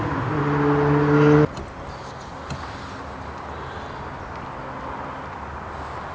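An emergency-vehicle siren sounding a steady pitched tone that shifts slightly in pitch, cut off abruptly about a second in. After that there is quiet outdoor ambience with a few faint chirps, and a low rumble that grows a little near the end.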